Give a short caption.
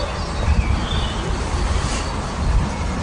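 Birds calling and chirping in short scattered notes over a low, gusty rumble of wind on the microphone.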